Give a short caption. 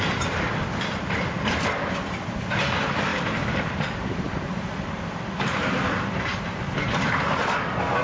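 Hyundai 300LC excavator's diesel engine running steadily, with repeated bouts of crunching and cracking as its bucket and thumb break and drag splintered wood and metal demolition debris.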